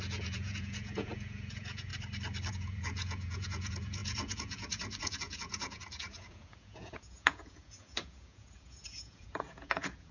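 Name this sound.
sandpaper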